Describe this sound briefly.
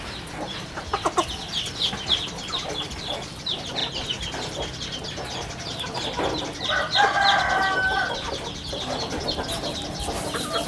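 A flock of young chickens feeding, with many short high-pitched peeping calls and clucks.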